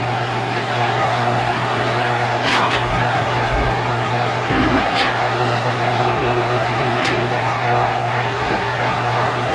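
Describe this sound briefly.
Steady background hiss with a constant low hum.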